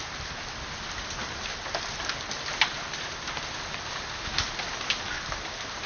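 Heavy rain with hail falling on a swimming pool and patio: a steady hiss with scattered sharp ticks of hailstones striking.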